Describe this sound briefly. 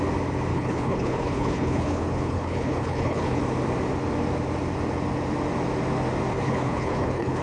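Heavy truck driving steadily on the road: a continuous low engine drone under road and wind noise, picked up outside the cab.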